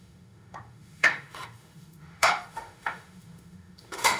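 Kitchen dishes and utensils clinking and knocking around a glass salad bowl: a string of sharp, irregular strikes, the loudest about a second in, another in the middle, and a quick run of them near the end.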